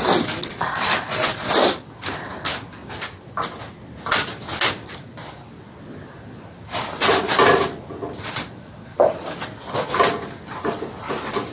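A wooden spoon scooping chopped vegetables out of a steel bowl onto parchment paper and aluminium foil. It comes in irregular bunches of scrapes, clacks and paper-and-foil rustling as the pieces drop.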